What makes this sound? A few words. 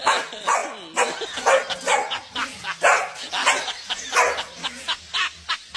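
dog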